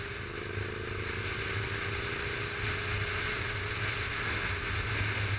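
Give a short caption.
Onboard sound of a motorcycle cruising at road speed.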